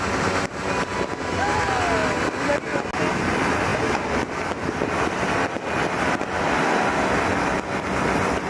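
Fireworks and firecrackers going off all around in a dense, continuous barrage of bangs and crackling, with a brief whistle about one and a half seconds in.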